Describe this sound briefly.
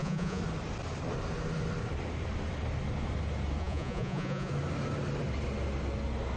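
Motorcycle engine running under way on a mountain road, its note rising and falling with throttle and gear changes, with steady wind rush over the microphone.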